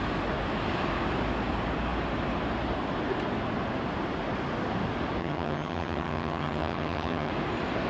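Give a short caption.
Distant jet airliner engines across an airfield: a steady roar.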